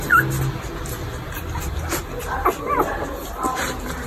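Newborn puppies whimpering: two short, high squeaks right at the start, then a few thin, wavering cries about two and a half to three seconds in.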